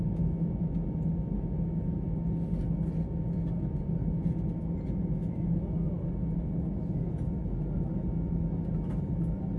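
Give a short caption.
Steady low hum of an Airbus A320's engines and cabin as the airliner taxis after landing.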